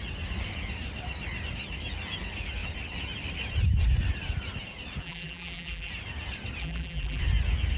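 A steady outdoor chorus of many high chirping calls, with a low rumble swelling about three and a half seconds in and again near the end.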